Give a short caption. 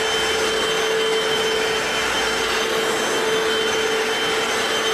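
Hoover FloorMate wet hard-floor cleaner running steadily: a constant motor whine over the hiss of its suction.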